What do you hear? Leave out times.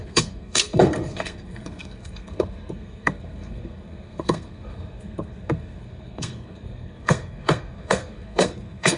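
A hatchet splitting kindling on a wooden chopping block.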